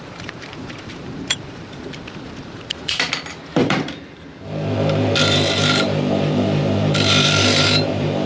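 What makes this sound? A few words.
bench grinder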